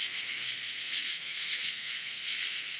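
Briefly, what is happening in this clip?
A chorus of night insects: a steady, high-pitched, evenly pulsing trill.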